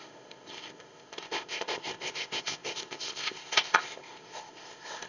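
Paper handling: a sheet of printed paper labels rustling and rubbing as it is moved and slid across a cutting mat, in irregular crackles with one sharper crinkle about three and a half seconds in.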